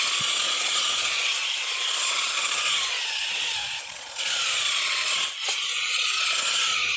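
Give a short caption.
Angle grinder run at reduced speed on a dimmer, wet-polishing a granite countertop edge with a 1000-grit pad: a steady motor whine that wavers up and down in pitch over a grinding hiss.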